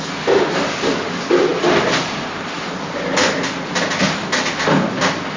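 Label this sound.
handled tools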